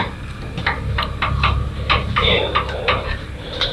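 Irregular faint clicks and ticks, several a second, over a steady low hum.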